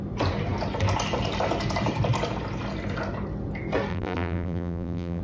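Water poured from a plastic bottle into a single-serve pod coffee maker's reservoir, a faint trickle with a few light knocks of bottle and plastic.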